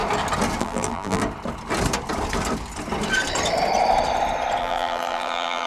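Radio-controlled conversion of a Bruder CAT D11 toy bulldozer driving, with a steady motor whine that swells about four seconds in, and clicks and knocks from its tracks and plastic parts.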